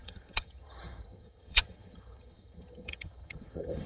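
Several sharp clicks at uneven intervals from a baitcasting reel being handled, with a low rumble building from about three seconds in.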